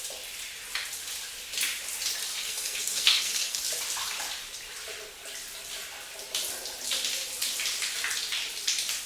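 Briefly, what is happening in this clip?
Shower running: a steady hiss of spraying water with uneven splattering.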